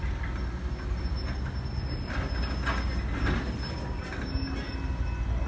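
Open-top hopper cars of a work train rolling slowly past: a steady low rumble with a thin, continuous wheel squeal and a few scattered clanks from the cars.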